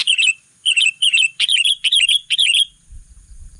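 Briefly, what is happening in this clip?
Sooty-headed bulbul (kutilang) calling.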